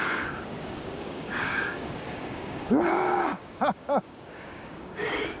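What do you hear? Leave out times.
A man's heavy breathing and gasps.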